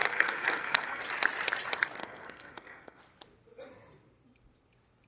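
Audience applause, a dense patter of hand claps that thins out and fades away over about four seconds into near quiet.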